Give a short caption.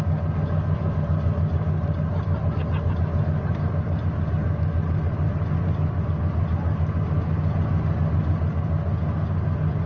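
Sightseeing boat's engine running steadily, a loud continuous low rumble, with wind buffeting the microphone on the open deck.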